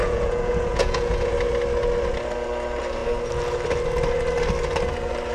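KitchenAid electric hand mixer switched on and running steadily at low speed, its beaters working a thick cream cheese and peanut butter batter in a glass bowl. A single sharp click about a second in.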